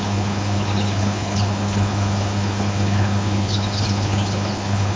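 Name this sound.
insect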